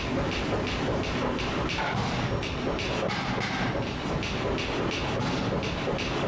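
Forging hammer striking steel in a steady, even rhythm of about three blows a second, over a continuous workshop din.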